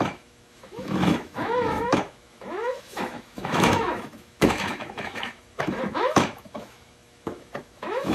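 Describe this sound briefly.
Ewin Racing gaming chair creaking and squeaking in a string of short, wavering squeaks as a person sits in it and leans back against the reclining backrest, with a couple of sharp knocks from the chair.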